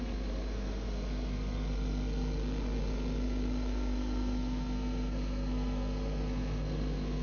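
Steady electrical mains hum over an even hiss: the background noise of the recording, with no other clear sound.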